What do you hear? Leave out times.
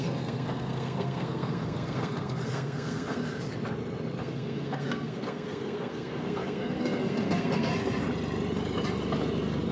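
Railroad motor cars (track speeders) rolling along the rails, their small engines running steadily and their wheels clicking over the rail joints.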